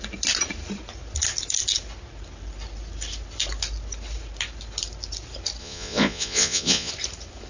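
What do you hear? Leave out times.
Red snow crab shells being snipped with scissors and cracked apart: scattered sharp clicks and crunches at an irregular pace, bunched in a few short clusters.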